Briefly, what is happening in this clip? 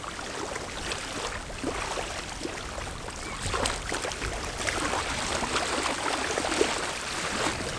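Small waves lapping and washing on a sandy harbour shore, an uneven steady wash of water.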